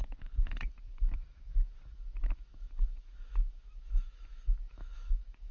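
Footsteps on a woodland path, picked up as rhythmic low thuds through the jostling body of a carried camera, about two steps a second. Rustling handling noise at the start and about half a second in, as a hand brushes the camera.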